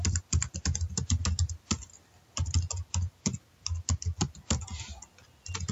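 Typing on a computer keyboard: quick runs of key clicks broken by short pauses.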